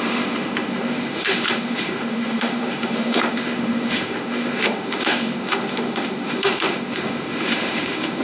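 Light, irregular metallic clicks and taps of a small screwdriver working on a GIVI badge plate on a steel motorcycle crash bar as the badge is fastened on, about ten in all, the sharpest about one and a half and five seconds in. A steady low hum runs underneath.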